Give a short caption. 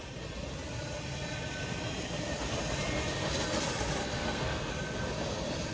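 Freight cars of a CSX mixed freight train (boxcars, covered hopper, tank cars) rolling through a grade crossing: a steady rumble of steel wheels on rail that builds up just as it begins and stays loud.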